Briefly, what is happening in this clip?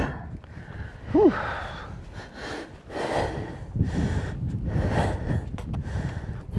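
A man breathing hard, gasping and grunting with the strain of heaving a heavy log up onto a pickup's tailgate.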